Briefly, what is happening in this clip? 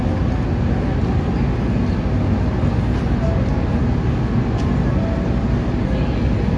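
Steady low rumbling background noise with no distinct events, a few faint short tones heard above it.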